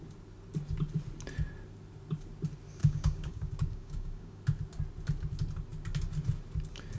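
Computer keyboard typing: irregular runs of keystrokes, fairly quiet, starting about half a second in.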